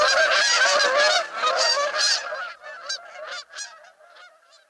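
A flock of geese honking, with many short calls overlapping. The calls fade out and stop about three and a half seconds in.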